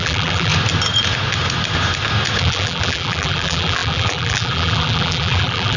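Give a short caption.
Small Phillips screwdriver turning out the screws of a Dell Inspiron 7773's hard drive caddy, heard as a scatter of light irregular clicks and ticks of metal on metal and plastic, over a steady low hum.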